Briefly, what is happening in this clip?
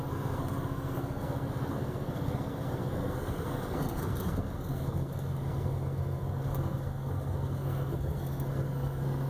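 Steady engine drone and road noise heard from inside a truck cab cruising down a highway.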